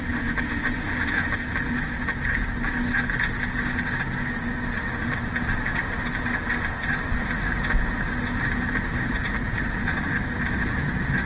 Soundscapes > Nature
Dendrophone is a site-specific sound installation by Peter Batchelor located in Alice Holt Forest, Surrey, UK, that transforms local environmental data into immersive sound textures. These recordings are made directly from the installation’s multichannel output and capture both its generative soundscape and the ambient natural environment. The sounds respond in real-time to three key ecological variables: • Humidity – represented sonically by dry, crackling textures or damp, flowing ones depending on forest moisture levels. • Sunlight energy – conveyed through shifting hissing sounds, juddery when photosynthetic activity is high, smoother when it's low. • Carbon dioxide levels – expressed through breathing-like sounds: long and steady when uptake is high, shorter and erratic when it's reduced. The installation runs on a DIY multichannel system based on Raspberry Pi Zero microcomputers and low-energy amplifiers.
alice-holt-forest, artistic-intervention, data-to-sound, Dendrophone, field-recording, modified-soundscape, natural-soundscape, nature, phenological-recording, raspberry-pi, sound-installation, soundscape, weather-data